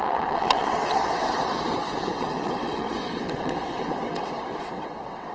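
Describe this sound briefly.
Freight train passing at a distance, a steady noisy wash.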